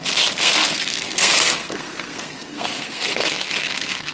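Tissue paper and thin plastic wrapping crinkling and rustling as hands pull them out of a cardboard shipping box, loudest in two bursts in the first couple of seconds, then softer.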